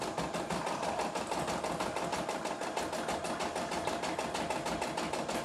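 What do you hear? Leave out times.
CNY E960 computerized embroidery machine stitching a design: a steady, rapid run of needle strokes with the running clatter of the embroidery arm moving the hoop.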